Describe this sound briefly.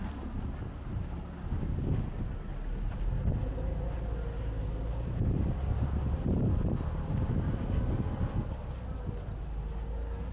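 Street traffic going by on a snowy road.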